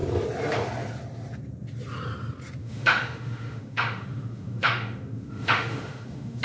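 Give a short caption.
Plastic rearing-rack drawers knocking as trays are handled.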